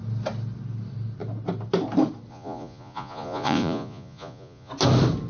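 A few light knocks and clicks, then a car hood dropped shut with one loud thump near the end.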